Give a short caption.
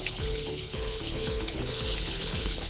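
Sliced onions frying in hot sunflower oil in a wok, with a steady sizzle, stirred with a metal spatula.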